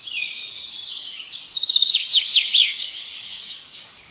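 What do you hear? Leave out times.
Birdsong.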